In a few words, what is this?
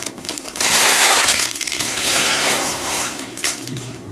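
foil wrapper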